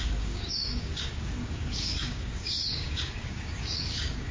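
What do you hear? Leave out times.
Small birds chirping over and over in short, high notes, with faint ticks scattered between them.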